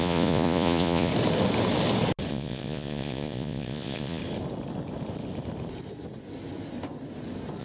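A hard-shell wheeled suitcase rolling over coarse tarmac: a loud, steady rolling noise that cuts off suddenly about two seconds in. After that comes a quieter steady rumble, with a faint high whine from about five and a half seconds in.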